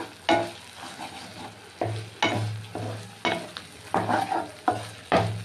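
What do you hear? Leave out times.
Spatula stirring and scraping a thick ground spice paste frying in oil in a non-stick pan, over a soft sizzle.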